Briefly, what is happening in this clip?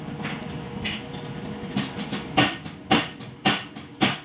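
A series of sharp knocks from hand work on a starter motor. A quick run of light taps comes first.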